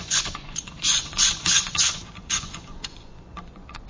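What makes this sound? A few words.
ratchet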